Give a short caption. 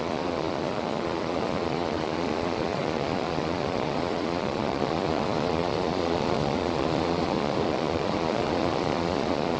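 Distant ocean surf breaking on a rocky shore below a cliff.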